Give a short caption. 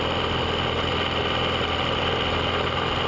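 AJS 650 CSR parallel-twin motorcycle engine running steadily under way at cruising speed.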